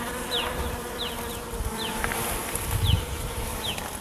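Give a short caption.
Honeybees buzzing as they forage on rhubarb flowers.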